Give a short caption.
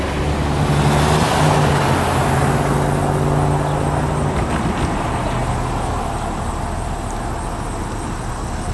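Road traffic at a railroad grade crossing.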